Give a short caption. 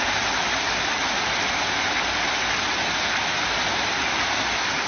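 Creek water running high and rushing over a low concrete spillway, tumbling as white water into the pool below: a steady, unbroken rush.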